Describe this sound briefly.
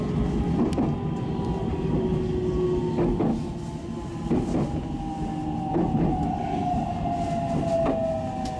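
Electric train running on the line, its wheels clicking over rail joints at uneven intervals over a steady rumble.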